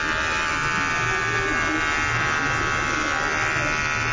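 Steady electrical buzz with many overtones, holding an even pitch and level.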